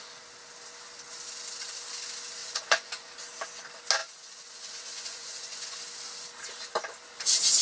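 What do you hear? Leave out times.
Hands lathering shampoo into a wet Shetland sheepdog's coat: wet, soapy rubbing of fur that comes and goes in waves.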